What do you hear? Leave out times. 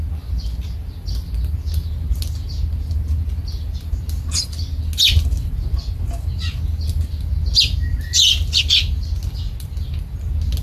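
Barn swallows chirping.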